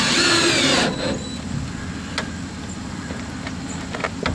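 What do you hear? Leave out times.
Cordless drill with a right-angle attachment driving screws through a new window's mounting flange into the wall framing.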